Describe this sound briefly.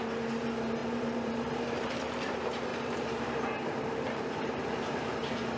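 Hydraulic demolition excavators, a Volvo EC250 and a CAT 374F long-front, running steadily with a constant engine and hydraulic drone.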